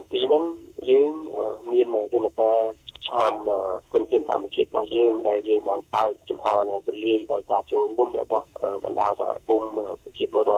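Speech only: a voice talking without pause, with a narrow, muffled sound typical of a radio broadcast.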